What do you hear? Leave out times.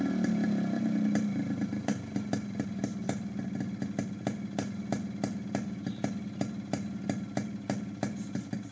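Yamaha RX100's two-stroke single-cylinder engine idling through a modified exhaust.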